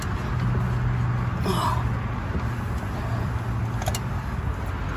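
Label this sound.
pliers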